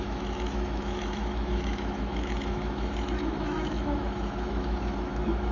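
Model train running past: the brass 4-6-0 model steam locomotive's motor and gearbox with a steady hum, and a long string of model boxcars rolling on the rails.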